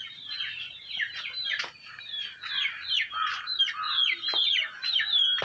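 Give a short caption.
Many small birds chirping together, a dense stream of short falling chirps overlapping one another.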